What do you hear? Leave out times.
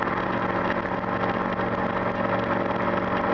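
Calidus gyroplane's Rotax four-cylinder engine and pusher propeller running steadily, heard from inside the cockpit. The pitch shifts slightly a few times and dips briefly.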